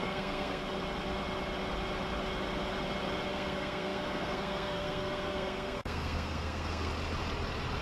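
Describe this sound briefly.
Heavy truck engine idling.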